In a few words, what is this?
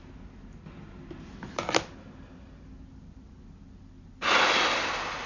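breath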